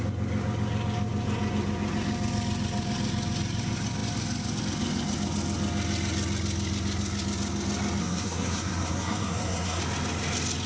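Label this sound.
freight train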